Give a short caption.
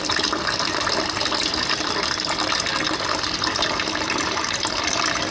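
Water running steadily, a continuous splashing flow.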